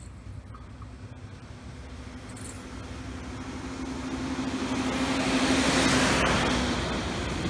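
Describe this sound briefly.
Siemens Desiro Classic (DB class 642) diesel multiple unit approaching and passing close by. Its diesel engine hum grows steadily louder.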